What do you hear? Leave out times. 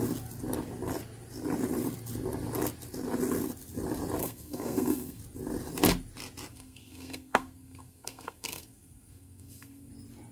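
Pen scratching on paper as a plastic Spirograph gear wheel is rolled around inside its toothed ring, the teeth clicking along.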